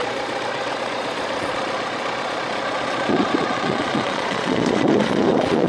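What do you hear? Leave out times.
Tractor engine running steadily while it pulls a garlic transplanter.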